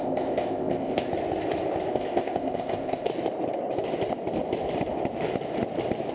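Paintball markers firing in rapid, overlapping shots, which the hall's echo runs together into a dull, continuous din.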